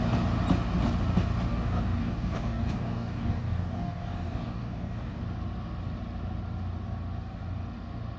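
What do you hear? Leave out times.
Alishan Forest Railway narrow-gauge diesel locomotive and carriages moving past along the platform: a steady engine rumble with clicking wheels.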